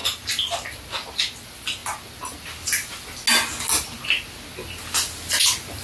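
Metal chopsticks and spoons clinking and scraping against a metal pot and bowls as two people eat, in short irregular taps, with a few louder clinks near the middle.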